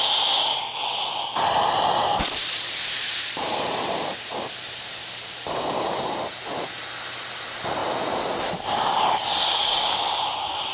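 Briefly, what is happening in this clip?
Hot iron and water sizzling.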